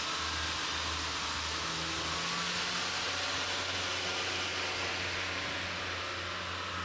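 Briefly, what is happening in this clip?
A Class 153 and Class 144 diesel multiple unit pull away. Their underfloor diesel engines run under power with a steady low drone over a broad hiss. The sound slowly fades as the train draws away.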